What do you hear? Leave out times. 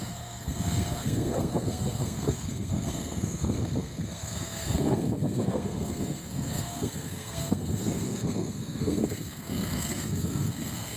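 Backpack brush cutter engine running hard, its pitch rising and falling over and over as the cutting head swings through tall grass.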